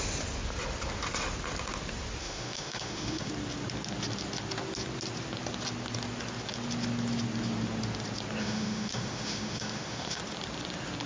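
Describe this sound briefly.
Hobby knife trimming thin vacuum-formed plastic against the edge of a cardboard body tube in a series of small cuts: faint, irregular clicks and scratches.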